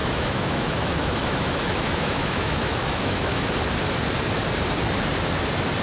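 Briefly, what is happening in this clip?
Steady rush of the Tietê river's rapids and falls, running in flood with rainwater and white with foam.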